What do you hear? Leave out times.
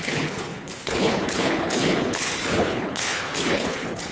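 Unarmed exhibition drill team's body percussion: rapid, rhythmic stomps and hand slaps ringing in a hardwood-floored gym.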